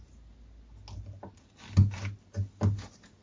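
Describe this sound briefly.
Small parts and test leads handled on a workbench: a series of soft knocks and light clicks.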